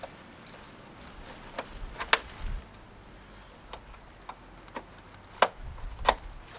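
A series of sharp plastic clicks and snaps, spaced irregularly about half a second to a second apart, as push pins are pressed into the top of a plastic F-150 grille.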